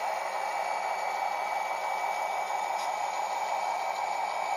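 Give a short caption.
Model train of diesel locomotives and flatcars running past.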